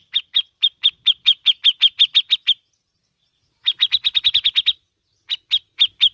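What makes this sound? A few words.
bulbul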